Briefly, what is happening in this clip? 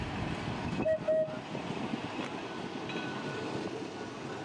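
An open-top Blackpool Boat heritage tram running past on the street rails, a steady rumbling noise that swells as it draws near.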